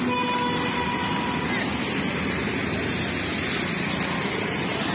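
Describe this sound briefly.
Steady wind and road noise from riding a motorbike in traffic.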